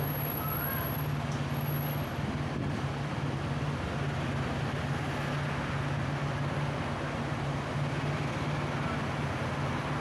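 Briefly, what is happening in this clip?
A steady low mechanical hum over a continuous street-noise background.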